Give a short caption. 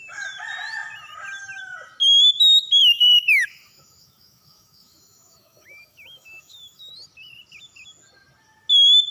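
Caged Oriental magpie-robin singing.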